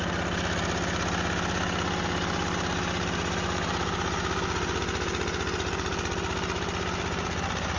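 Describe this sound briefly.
Two-wheel hand tractor (motor plough) on steel mud wheels, its engine running steadily under load as it ploughs a flooded rice paddy.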